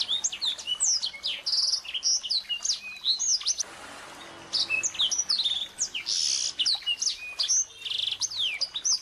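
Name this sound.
songbird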